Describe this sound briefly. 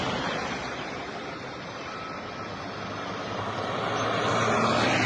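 Motorcade vehicles driving past on the road.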